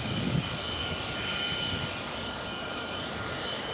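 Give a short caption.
Boeing 737-200's Pratt & Whitney JT8D turbofan engines running at taxi power as the jet rolls slowly toward the listener: a steady high whine over a jet hiss.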